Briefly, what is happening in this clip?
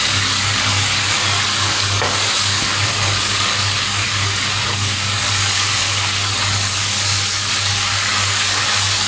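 Uncooked rice and marinated chicken sizzling in a stainless-steel wok while being stirred and turned with a silicone spatula, the rice being sautéed before it goes into the rice cooker.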